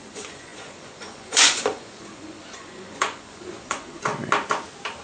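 PVC pipe and fittings knocking and clicking as they are handled: one sharp click about one and a half seconds in, the loudest, then a quick run of lighter taps over the last few seconds.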